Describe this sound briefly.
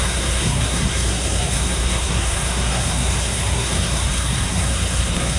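Cat 314E excavator's diesel engine idling steadily, with a low, even hum.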